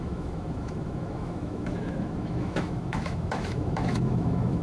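Bondo body filler being spread over scratches on a car fender: a few short, sharp scraping strokes from about halfway in, over a steady low hum.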